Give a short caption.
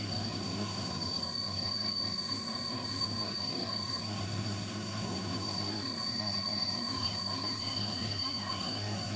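Haas TM-2 CNC vertical mill running a program, its spindle turning at high speed with a steady high-pitched whine over a low hum.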